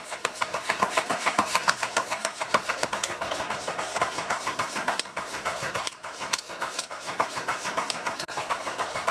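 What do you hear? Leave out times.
Blacksmith's forge with its electric air blower running, a steady mechanical hum with a fast, dense pulsing over the burning fire.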